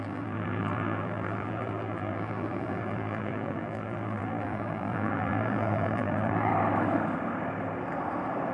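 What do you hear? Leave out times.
Propeller engines of a Canadair amphibious water-bomber running steadily as it flies over and comes in low over the water to scoop a load.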